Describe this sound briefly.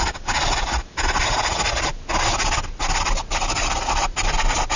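Scribbling on paper: a writing tool scratching in long strokes with short breaks between them.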